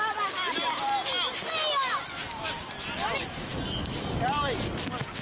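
Several high-pitched voices shouting and calling out at once, overlapping, with no clear words.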